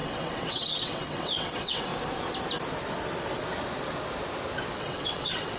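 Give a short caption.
Small birds chirping.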